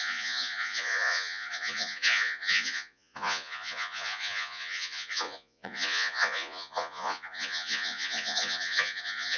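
A spatula scraping back and forth over the cooking surface of a Lodge cast iron skillet, spreading a thin coat of oil to season it. The scraping strokes run steadily, with two brief pauses about three and five and a half seconds in.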